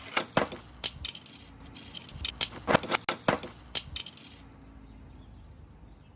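Die-cast Tomica toy car clattering down a wooden slope and over a metal ramp, tumbling over: a quick, irregular run of sharp clicks and clinks. The knocks stop about four and a half seconds in.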